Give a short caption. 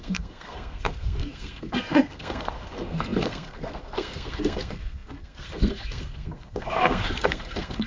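Wind and water noise aboard a small fishing boat.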